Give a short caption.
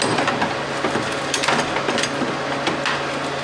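A few light metallic clicks and rattles as the battery hold-down bracket and its rod are unscrewed and lifted off, over a faint steady hum.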